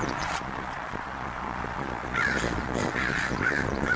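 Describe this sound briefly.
American crows cawing.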